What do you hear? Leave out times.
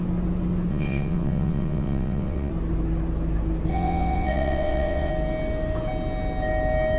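Scania K230UB city bus's five-cylinder diesel idling at a stop, heard from inside the cabin as a steady low hum.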